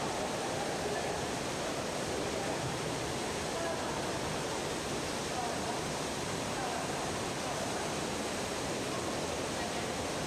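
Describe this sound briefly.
Artificial indoor rain: a dense, constant downpour of water from a ceiling grid of valve-controlled nozzles, falling onto a grated floor. It makes a steady, even hiss like heavy rain.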